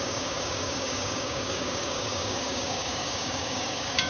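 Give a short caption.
Diced onions, celery and garlic sizzling in butter and pan drippings in a cast-iron skillet.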